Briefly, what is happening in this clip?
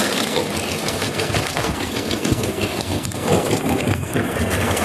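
Model steam locomotive running on its track: the small electric motor's hum with a fast, even rattle of wheels on rail, growing louder and softer in turn.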